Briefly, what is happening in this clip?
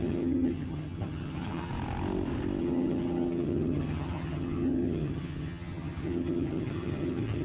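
A vehicle engine running continuously under a rider's control, revving up and down again and again over a low rumble.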